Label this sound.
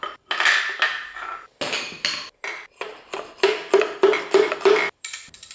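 connecting rod cap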